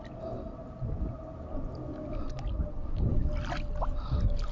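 Wind buffeting the microphone in strong low gusts from a little past two seconds in, over water lapping at the kayak and a faint steady whine.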